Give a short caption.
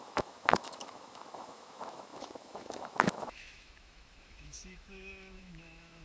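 Kayak paddle strokes on fast floodwater: irregular splashes and sharp knocks over a steady rush of water, with low wind rumble on the microphone at times.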